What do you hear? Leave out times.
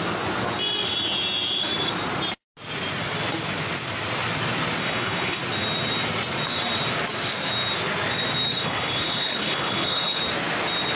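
Steady roadside traffic noise with a few short vehicle horn toots.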